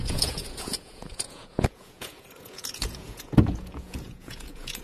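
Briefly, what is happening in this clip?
Inside the cabin of a Kia Sportage: keys jangling and clicking at the ignition.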